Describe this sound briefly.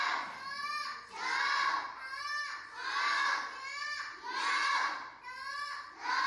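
A class of young children chanting Khmer consonant names aloud together, syllable by syllable in a steady rhythm, as each letter on the chalkboard is pointed to.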